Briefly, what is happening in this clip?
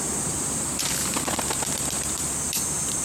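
Steady high buzz of insects in the grass field.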